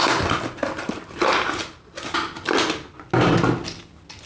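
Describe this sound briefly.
Small cardboard mystery boxes being opened by hand, with plastic candy wrappers crinkling and small plastic toys clattering as they are handled and set down on a table.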